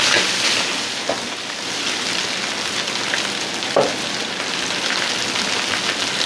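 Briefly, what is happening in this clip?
Egg fried rice sizzling in a wok, with a metal ladle repeatedly scraping and knocking against the wok as the rice is stirred and pressed.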